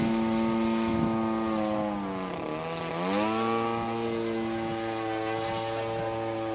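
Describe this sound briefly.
Yak 54 aerobatic plane flying manoeuvres overhead, its engine and propeller droning with a pitch that keeps rising and falling as the power and attitude change.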